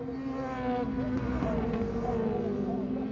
Unnamed Road, Louth, UK - british superbikes 2002 ... superbikes ...
british superbikes 2002 ... cadwell park ... superbikes qualifying ... one point stereo mic to minidisk ... correct date ... time not ...